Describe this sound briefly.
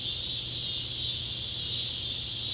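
A dense chorus of scissor-grinder and swamp cicadas (Neotibicen pruinosus and Neotibicen tibicen) calling together as one steady high buzz.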